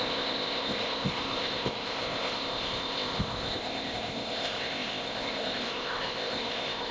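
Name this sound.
machine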